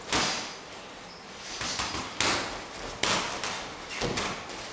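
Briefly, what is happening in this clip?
Boxing gloves landing punches in sparring: about five sharp smacks, irregularly spaced.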